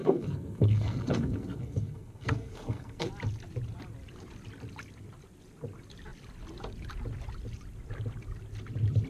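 Water rushing and splashing along the hull of a one-person outrigger canoe as it is paddled, with irregular sharp splashes from the paddle strokes and a low rush of wind on the microphone.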